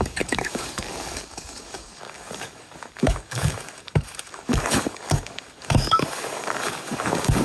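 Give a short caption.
Splitting a short log with a hatchet.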